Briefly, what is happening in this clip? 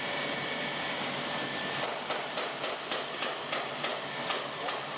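Wheat-straw pellet production line running: loud, steady machinery noise with a few steady whining tones.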